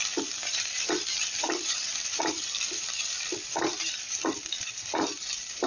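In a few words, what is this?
frying food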